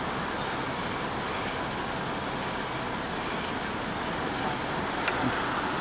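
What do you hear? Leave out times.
Road traffic.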